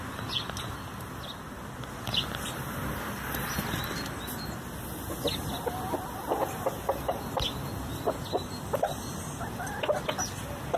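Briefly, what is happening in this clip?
Hens clucking in short, sharp notes as they feed on a pile of freshly cut grass.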